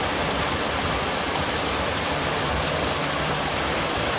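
Small mountain creek running over rocks: a steady rush of water that begins suddenly right at the start.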